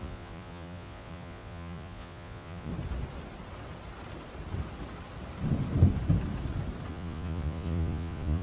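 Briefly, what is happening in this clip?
Steady rain with rolling thunder.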